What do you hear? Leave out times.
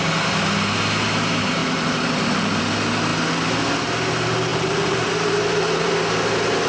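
Ford 6.0L Powerstroke V8 turbodiesel pulling under load on a chassis dyno, its engine note rising as road speed climbs.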